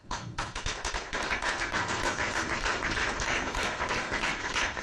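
Audience applauding: a few scattered claps at first, quickly filling in to steady applause.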